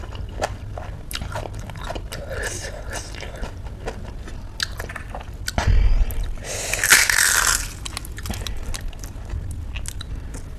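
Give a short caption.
Pani puri being eaten: crisp puri shells filled with spiced water crunching and being chewed, with a few louder bursts of crunching.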